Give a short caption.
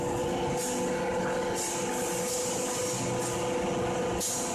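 8-tonne hydraulic open-die forging hammer and its hydraulic system running.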